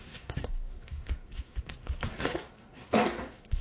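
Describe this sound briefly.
Hands tearing open and crinkling the wrapping of a 2019 Topps Chrome Sapphire card box and its foil packs: irregular rustling with sharper rips.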